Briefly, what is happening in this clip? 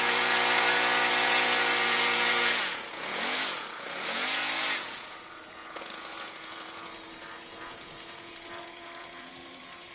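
Supercharged YS 91 FZ engine of a radio-controlled P-51 Mustang racer at full throttle on a low, fast pass.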